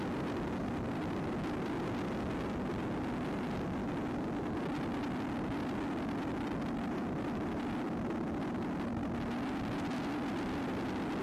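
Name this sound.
motorcycle engine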